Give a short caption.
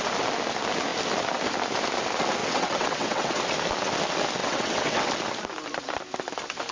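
Heavy rain pouring down and splashing into puddles.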